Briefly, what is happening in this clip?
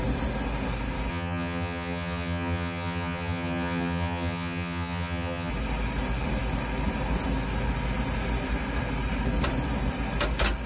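Brazing torch flame hissing steadily while it heats the brazed copper joints of a freezer's expansion valve to unsweat them.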